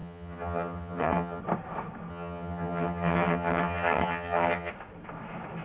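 Sewer inspection camera's push cable being fed down a drain line: irregular scraping and clattering, with a sharp knock about a second in and another about four seconds in, over a faint steady low hum.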